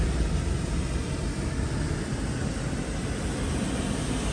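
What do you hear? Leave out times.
Steady road and engine noise heard inside a moving car's cabin: a low rumble under an even hiss.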